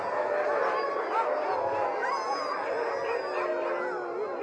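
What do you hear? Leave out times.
A chorus of many sled huskies howling together, their long rising and falling howls overlapping one another without a break.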